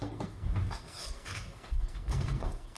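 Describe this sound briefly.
Foil wrapper of a trading-card pack crinkling and tearing as it is opened by hand, in irregular crackling bursts.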